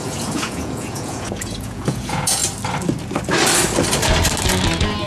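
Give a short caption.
Light clicks, taps and rustling as kittens bat at a feather wand toy through a wire cage.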